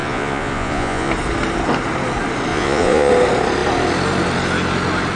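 Street traffic and the steady low hum of a heavy engine at roadworks, likely the wheeled excavator or truck, growing louder in the second half. Passers-by talk nearby.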